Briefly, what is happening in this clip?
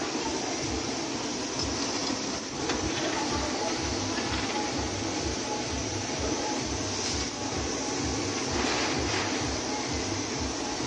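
Hot oil sizzling and bubbling as battered chicken chops deep-fry in a large karahi, over a steady low rumble, with a few short scrapes of a metal skimmer against the pan.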